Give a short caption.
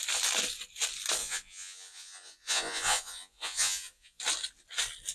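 Bubble wrap being pulled apart and unwrapped by hand from a padlock.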